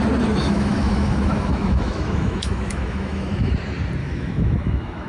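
Steady road-vehicle noise with a low engine hum, and two short clicks about two and a half seconds in.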